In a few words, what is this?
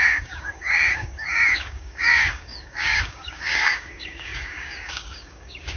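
bird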